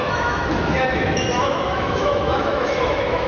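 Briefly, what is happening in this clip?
Youth futsal game in a large echoing sports hall: children and coaches shouting almost without a break, over the thuds of the ball being kicked and bouncing on the court.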